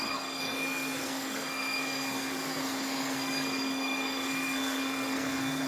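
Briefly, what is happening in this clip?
DeWalt handheld electric blower running steadily, a rush of air with a constant high motor whine, blowing water out of a split air conditioner's freshly washed indoor coil.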